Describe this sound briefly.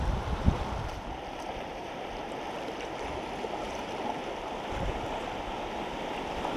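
Creek water rushing and splashing around a kayak as it drifts from riffles into whitewater, growing steadily louder.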